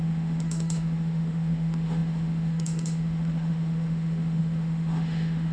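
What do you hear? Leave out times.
A few faint clicks of a computer mouse, some coming in quick pairs like double-clicks, over a steady low hum.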